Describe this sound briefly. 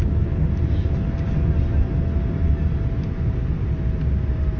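Embraer E190's GE CF34 turbofan engines heard from inside the cabin while taxiing at low thrust: a steady low rumble with a steady whine that drifts slightly lower in pitch.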